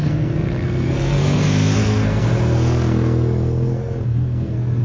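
Sport motorcycle engines running at high revs on a race circuit, the pitch rising and falling with the throttle and gear changes. The sound swells in the middle and eases off about four seconds in.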